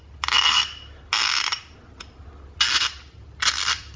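GearWrench 84-tooth half-inch drive ratchet being worked by hand: four short bursts of fine, rapid clicking from the pawl on the gear teeth, about a second apart.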